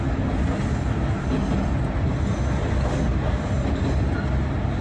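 Kominato Railway diesel railcar running along the line, heard from inside the front of the car: a steady rumble of engine and wheels on rail.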